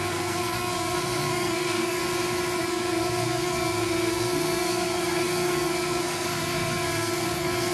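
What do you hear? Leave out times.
Steady multi-tone hum of a small quadcopter drone's propellers, holding one pitch as it hovers.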